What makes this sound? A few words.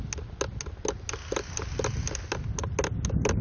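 ratchet buckle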